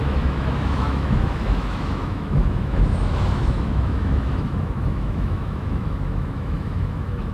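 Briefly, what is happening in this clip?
Car driving along a town street.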